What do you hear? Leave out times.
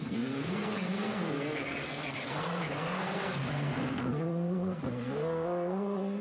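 Rally car on a gravel stage, its engine revving hard, the pitch climbing and dropping again and again with gear changes and lifts.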